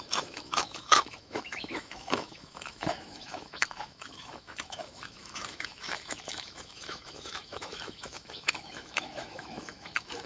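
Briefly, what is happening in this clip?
Close chewing and lip smacking of a man eating minced-fish laab and raw herbs by hand: irregular wet, crunchy clicks.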